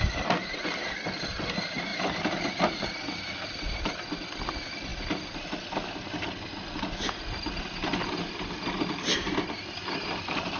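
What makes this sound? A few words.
RC car motor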